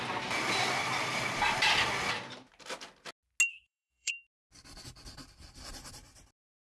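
Crockery clattering for a couple of seconds, then two sharp clinks that ring briefly at one high pitch, followed by fainter clatter.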